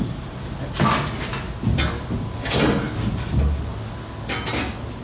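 Irregular knocks and clunks, about five over a few seconds, as a large window frame is worked into its opening from scaffolding.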